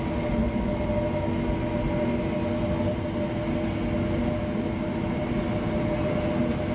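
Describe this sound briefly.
Interior running noise of an MTR IKK-train moving at a steady speed: a constant rumble with a steady multi-tone whine that holds the same pitch throughout.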